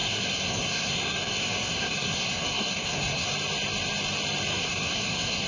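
Hermetic refrigerator compressor running steadily, a low hum with an even hiss over it, as it pumps air into an R22 refrigerant cylinder with the pressure building toward 50 psi.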